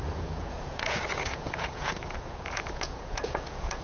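Range Rover's V8 engine running low in the distance, with a series of sharp, irregular clicks and cracks close to the microphone starting about a second in.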